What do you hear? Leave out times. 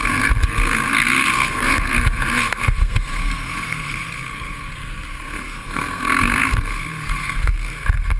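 Motocross bike engine revving up and down as the rider races, heard from the rider's helmet camera, its pitch rising and falling again and again, with a low rumble and scattered sharp knocks.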